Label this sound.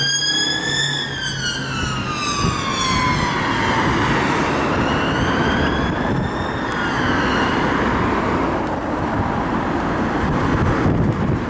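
siren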